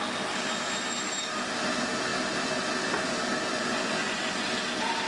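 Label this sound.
band saw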